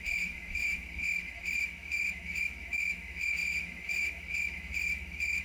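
Crickets chirping in an even rhythm, about two chirps a second. The chirping starts and stops abruptly, as an edited-in night-ambience track.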